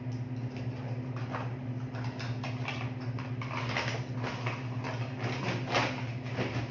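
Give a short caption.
A jump rope and its packaging being handled and untangled.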